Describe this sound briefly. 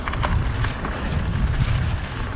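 Mountain bike riding over a rough trail: wind buffeting the microphone, with tyre rumble and scattered clicks and knocks of the bike rattling.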